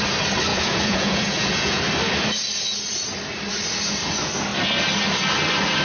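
Covered hopper cars of a freight grain train rolling past close by: the steady rumble and rattle of steel wheels on the rails, thinning briefly about three and a half seconds in.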